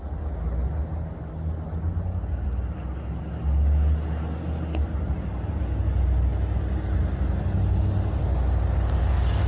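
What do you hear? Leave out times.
Airplane flying overhead.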